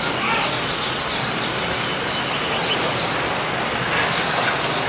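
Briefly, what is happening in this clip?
Steady outdoor background noise with frequent short, high-pitched bird chirps coming in clusters.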